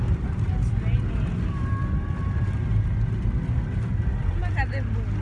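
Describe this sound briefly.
Steady low road rumble inside a moving car's cabin, with faint voices rising over it now and then.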